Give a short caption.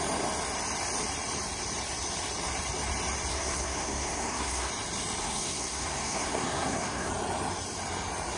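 Brazing torch flame burning with a steady hiss while copper refrigerant lines are brazed onto a heat pump's new reversing valve.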